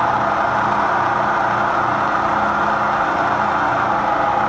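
Lagun manual knee mill running, with an end mill in a Cat 40 tool holder steadily side-milling a metal block.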